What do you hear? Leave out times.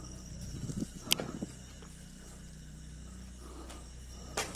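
Footsteps and camera handling on a staircase: a few scattered sharp clicks and soft knocks.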